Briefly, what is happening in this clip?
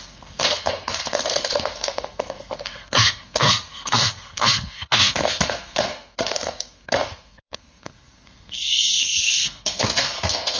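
Handling noise: irregular rustles, brushes and light bumps as baby dolls in cloth clothes are moved about close to the microphone.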